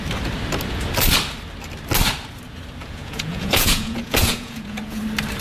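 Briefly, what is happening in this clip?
Metabo HPT pneumatic framing nailer firing siding nails into fiber cement lap siding.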